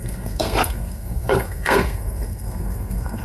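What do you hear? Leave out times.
A cooking utensil clinking and knocking against a nonstick frying pan of simmering pork adobo as the meat is prodded and turned to check whether it is tender. About ten sharp clinks come at irregular intervals.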